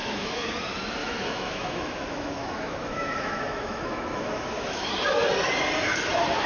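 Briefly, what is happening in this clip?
Indistinct background voices of people talking in a large indoor public space, over a steady hum of the hall.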